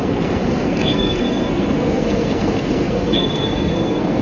Maastricht, Pays-Bas - Red light signal
The red light indicates to pedestrian they can cross the street. It produces a sound which is adaptative to the number of cars, a camera films the traffic. As this, sometimes the duration is long, other times it's short.